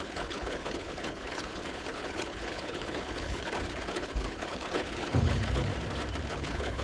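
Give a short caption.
Steady rain pattering, a dense hiss of many small drop ticks.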